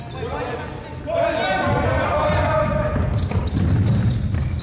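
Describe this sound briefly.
A basketball bouncing on a wooden sports-hall floor during play, with players' voices and shouts carrying through the large hall.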